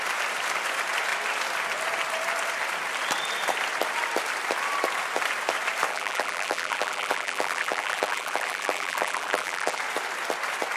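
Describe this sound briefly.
Large concert audience applauding steadily, a dense, even sound of many hands clapping.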